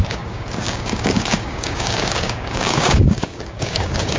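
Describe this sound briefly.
Clear plastic cookie wrappers crinkling as bagged cookies are handled on a wooden table and packed into a paper bag. There are several knocks.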